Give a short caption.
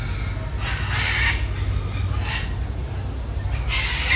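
Rose-ringed parakeets squawking: harsh screeching calls in repeated short bouts.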